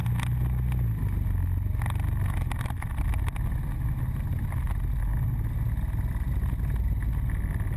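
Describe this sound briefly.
ATV engine running steadily as the quad is ridden along a rough dirt trail, heard loud and close from a camera mounted on its front rack. Frequent short knocks and rattles come from the rack and body jolting over the bumps.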